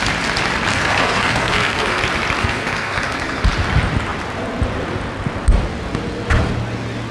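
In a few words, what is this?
applause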